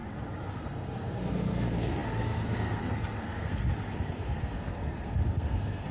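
Street traffic: a steady low rumble of road vehicles that swells as a car passes about one and a half seconds in, with a few short low thumps near the end.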